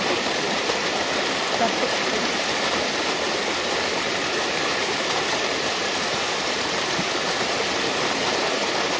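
Shallow stream rushing over rocks in small cascades, a steady rush of water. Near the end it cuts off abruptly to a much quieter, duller water sound.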